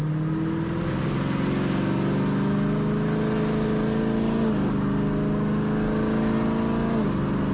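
V8 engine of a 6th-gen Camaro 1LE on an E85 tune, accelerating under load and heard from inside the cabin with the windows cracked. Its pitch climbs steadily, drops suddenly at an upshift about four and a half seconds in, then climbs again and drops at a second upshift near the end.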